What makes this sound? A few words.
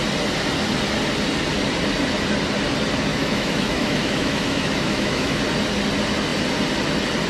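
machinery hum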